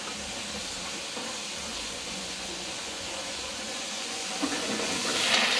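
Water from a kitchen faucet running and flowing down through the sink's new ABS drain trap as a leak test: a steady rush that grows louder near the end.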